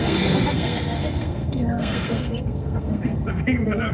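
Voices of a small group talking quietly, with laughter about half a second in, over a steady low rumble.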